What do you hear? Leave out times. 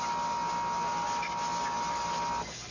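Water hissing from a garden hose spray nozzle as it rinses a garden tractor's engine and metal frame.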